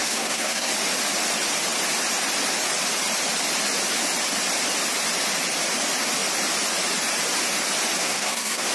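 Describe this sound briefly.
Water pouring over a small concrete weir in an irrigation channel, a loud steady rushing.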